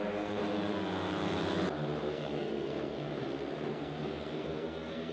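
Speedway motorcycles racing, their single-cylinder engines running hard with a pitch that rises and falls; the sound changes abruptly about one and a half seconds in.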